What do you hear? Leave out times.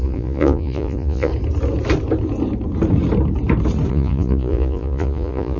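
Wet rope of a dol net being hauled by hand and piled onto a wooden boat deck: scattered soft knocks and slaps, over a low steady rumble.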